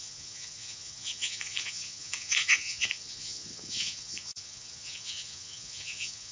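A handful of light, sharp clicks of small soft sandy-shale grinding stones knocking together and being set down as they are handled, bunched between about one and a half and three seconds in.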